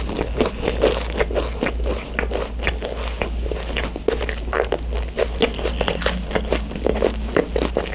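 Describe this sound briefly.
Close-miked biting and chewing of sheets of edible colored paper.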